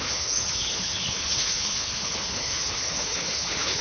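Forest ambience: a steady high-pitched insect drone that swells a little after the first second or so, over a faint low rumble.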